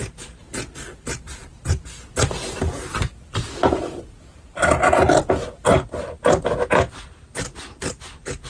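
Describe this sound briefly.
Scissors cutting 2 mm headliner (scrim) foam along the edge of a faux-leather panel, trimming off the excess in runs of quick, short snips with brief pauses between runs.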